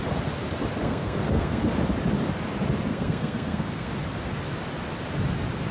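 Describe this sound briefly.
Steady rain with rolling thunder.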